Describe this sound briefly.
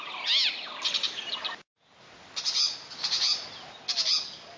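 Burmese shrike calling.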